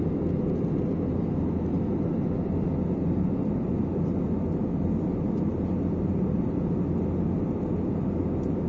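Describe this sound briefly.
Cabin noise of an Airbus A320-family jet airliner at cruise: a steady, loud, low rush of engine and airflow noise heard from inside the cabin.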